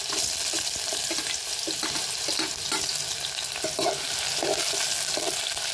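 Chopped onion sizzling in hot oil in a metal pan, being fried for a tempering, with a metal spoon scraping and clicking against the pan as it is stirred.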